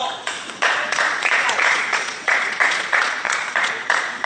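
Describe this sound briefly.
A table tennis point ends with a player's loud shout, falling in pitch.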